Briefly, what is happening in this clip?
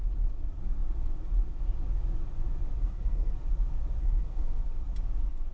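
Vehicle driving along a rough country road: a steady, loud low rumble of engine and tyres.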